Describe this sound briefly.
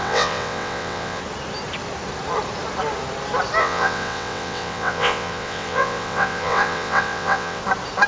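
Canada geese honking again and again.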